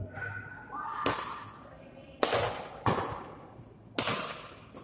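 Badminton rackets striking a shuttlecock in a rally: four sharp cracks, irregularly spaced, each followed by a short echo.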